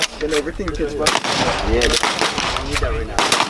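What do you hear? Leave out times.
Gunshots from several firearms on an outdoor range, including a pump-action shotgun, going off at irregular intervals throughout, some in quick pairs or clusters.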